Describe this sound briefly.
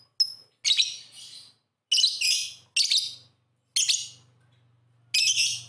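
Lovebird calling: a long run of short, shrill, scratchy chirps and squeaks, given in quick clusters with brief pauses between.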